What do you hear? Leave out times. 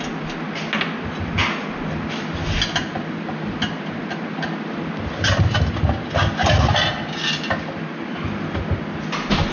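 Screwdriver working the screws and parts of a metal 50-amp RV outlet box: scattered clicks and light metallic knocks.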